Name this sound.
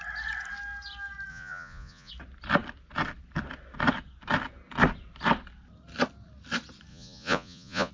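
rooster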